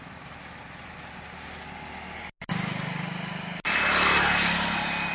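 Road traffic: a motor vehicle engine running steadily, growing louder and busier from about four seconds in as a vehicle draws near. The sound cuts out briefly about two and a half seconds in.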